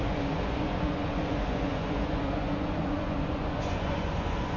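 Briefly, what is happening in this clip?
Spray booth ventilation fans running steadily.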